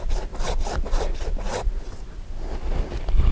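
Silky Zubat curved pruning hand saw cutting into a live tree trunk in quick, even strokes, about five a second. The strokes grow fainter and stop about halfway through. This is the back cut of a hinge cut, taken only until the tree starts to relax.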